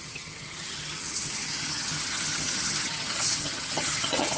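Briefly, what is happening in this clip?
Chopped onion, green chillies and capsicum sizzling in hot oil in a steel pot.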